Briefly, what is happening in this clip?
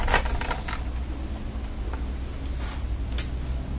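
Small screwdriver working screws out of a laptop's plastic bottom panel: faint scattered clicks and short runs of little ticks and scrapes, over a steady low hum.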